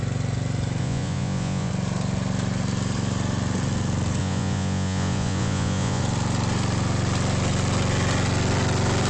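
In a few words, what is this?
lawn mower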